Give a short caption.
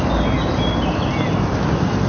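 Outdoor ambience: small birds chirping over a steady distant hum.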